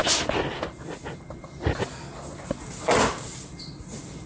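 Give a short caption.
Large cardboard shipping box being opened by hand: irregular scraping and crackling of the cardboard flaps and packing tape.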